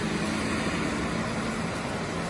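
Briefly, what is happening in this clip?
Road traffic on a multi-lane road.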